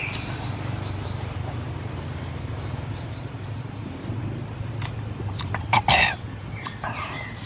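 Birds chirping over a steady low hum, with a few short, loud mouth sounds of a grilled mussel being eaten, the loudest about five and a half seconds in.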